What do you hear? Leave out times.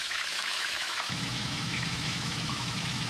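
Fish deep-frying in hot oil in a skillet: a steady sizzle full of small crackles and pops.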